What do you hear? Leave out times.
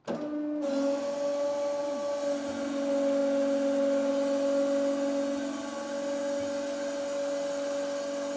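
Hydraulic press pump motor running with a steady hum and whine as the ram pushes a pin through a steel die to force out a compressed wood plug.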